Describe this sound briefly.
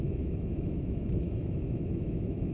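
Steady roar of a Boeing 747-400's cabin on final approach, its engines and the airflow over the extended flaps.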